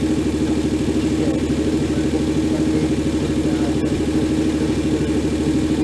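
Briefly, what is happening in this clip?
A superbuggy's Hošek V6 engine idling steadily at about 1,500 rpm while the car stands still.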